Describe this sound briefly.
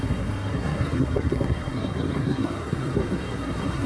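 Riding a motorcycle through city traffic: the engine runs under a steady, fluttering rumble of wind on the microphone.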